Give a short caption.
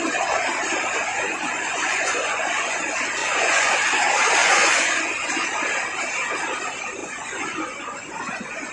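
Heavy rain pouring steadily with a dense hiss.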